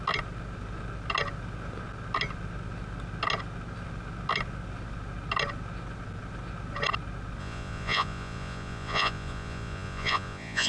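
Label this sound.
clock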